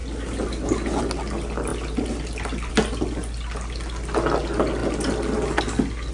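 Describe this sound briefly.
Plastic ball rolling and knocking around a circular plastic track toy as kittens bat at it.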